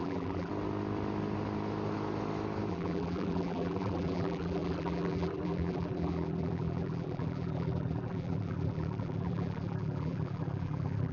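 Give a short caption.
Honda Forza 300 scooter's single-cylinder engine and exhaust heard from the rider's seat while cruising, a steady engine note.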